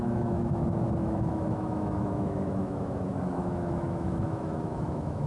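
Federal Signal 2001-SRN rotating siren winding down at the end of its steady alert tone, its pitch slowly sliding lower and fading out over a few seconds, under a steady low rumble.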